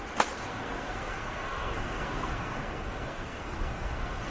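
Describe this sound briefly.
Steady low rumble of city vehicles in the distance.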